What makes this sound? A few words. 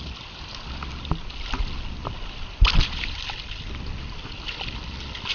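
waves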